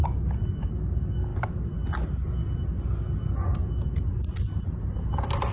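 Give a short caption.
Sharp, irregular clicks and taps of a metal screwdriver and a plastic seat-runner piece being worked against the rower's rail, over a steady low hum.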